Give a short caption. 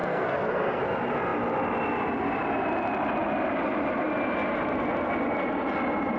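Boeing 747SP's four jet engines at takeoff power as it lifts off and climbs out: a loud roar that builds to a peak as the jet passes.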